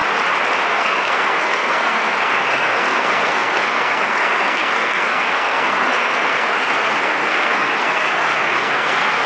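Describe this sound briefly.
Audience applauding steadily, a dense unbroken clapping that holds the same level throughout.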